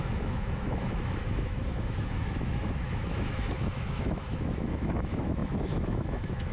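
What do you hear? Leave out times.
Wind buffeting a bike-mounted camera's microphone while riding: a loud, steady low rumble.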